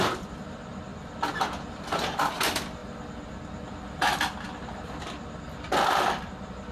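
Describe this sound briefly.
Scrap computer motherboards being packed by hand into a woven plastic sack.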